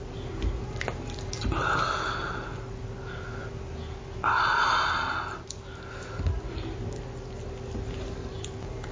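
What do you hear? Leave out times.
Close-miked wet, sticky sounds of fufu being handled and dipped in soup by hand.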